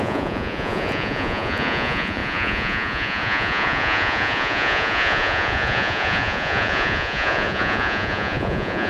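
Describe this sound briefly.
Antonov An-124's four turbofan engines on landing: a loud, steady rush of jet noise with a high whine that slowly falls in pitch.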